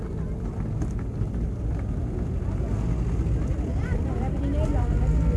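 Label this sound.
vehicle engine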